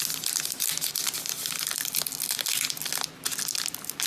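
Trading-card pack wrapper crinkling and crackling in the hands as it is pulled open, a dense run of sharp crackles with louder snaps about half a second in and about two and a half seconds in.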